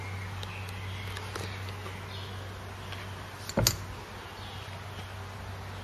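A single loud thump about three and a half seconds in, a young gorilla knocking against the glass pane of its enclosure. Under it runs a steady low hum with faint high chirps.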